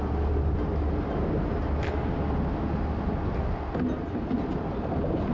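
Wind rumbling and buffeting on the microphone, with a sharp click about one and a half seconds in and a knock about three and a half seconds in.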